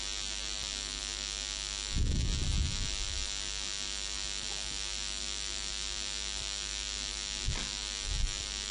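Steady electrical hum with faint hiss from the recording microphone. About two seconds in there is a low, muffled rumble lasting about a second, and near the end two short soft knocks.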